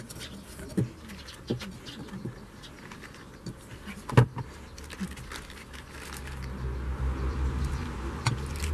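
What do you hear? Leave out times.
Spatula scraping thick royal icing (whipped egg white and icing sugar) around a stainless steel bowl and into a plastic zip-lock bag, with many small clicks and taps of utensil on bowl and bag.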